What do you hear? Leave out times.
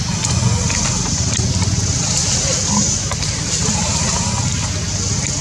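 Steady outdoor background: a low rumble and a high hiss, with a few scattered faint clicks.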